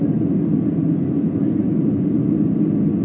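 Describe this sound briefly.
Steady cabin noise inside a Peach Aviation Airbus A320 on approach: an even, low rumble of jet engines and airflow heard from a window seat over the wing.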